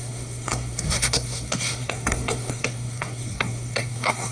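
Irregular sharp clicks or taps, several a second, over a faint steady low hum.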